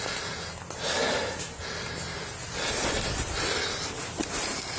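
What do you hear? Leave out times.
Dry branches and leaf litter crunching and snapping as a person pushes through thick brush on foot.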